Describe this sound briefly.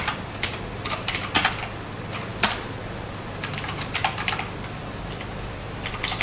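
Typing on a computer keyboard: irregular runs of keystrokes broken by short pauses, over a faint steady low hum.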